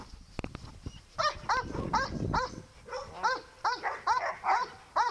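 A dog barking repeatedly at a steady pace, about three short, fairly high barks a second, starting about one and a half seconds in.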